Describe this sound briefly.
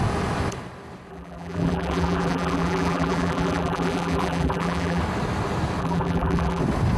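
International 1086 tractor's DT414 six-cylinder turbo diesel running steadily.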